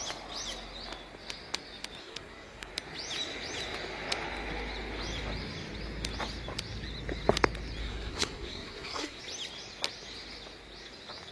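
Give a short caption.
Small birds chirping over steady outdoor background noise, their short high calls scattered irregularly throughout.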